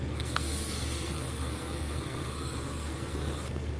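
A long draw on an Eleaf iStick TC200W box mod: a steady hiss of air pulled through the atomizer as its 0.58-ohm coil fires, starting about half a second in and stopping just before the end, with a light click near its start.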